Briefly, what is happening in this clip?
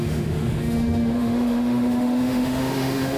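Race car engine heard from inside its stripped, roll-caged cabin, pulling hard with its pitch climbing in steps through the gears.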